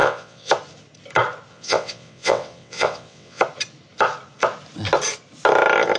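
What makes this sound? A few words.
knife chopping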